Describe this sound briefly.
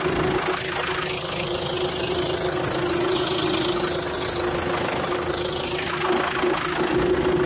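Hyundai Terracan's 2.5-litre TCI turbodiesel four-cylinder idling steadily, heard with the hood open.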